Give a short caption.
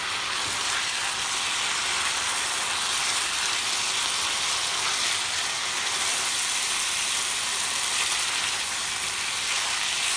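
Potato, carrot and green-pepper pieces sizzling steadily in a frying pan of oil and a little water.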